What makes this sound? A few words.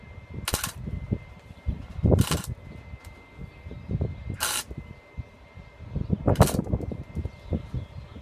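welder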